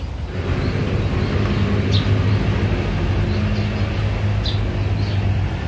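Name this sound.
bird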